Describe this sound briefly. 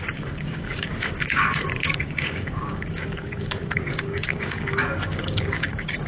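Pig eating fried noodles: chewing and smacking, heard as a steady run of short clicks.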